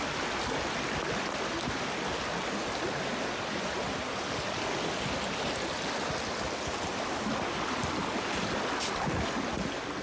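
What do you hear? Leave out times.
Creek water running steadily, with a few scattered light clicks on top.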